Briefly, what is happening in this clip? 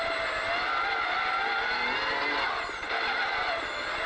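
Toyota Hilux rally-raid car's engine heard from inside the cockpit at speed.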